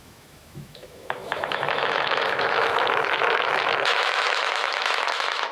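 A long line of wooden balls rolling and clattering through a wooden block marble run: a few single knocks, then from about a second and a half in a dense rattle of many small knocks that stops suddenly near the end.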